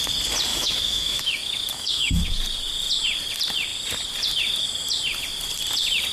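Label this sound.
insects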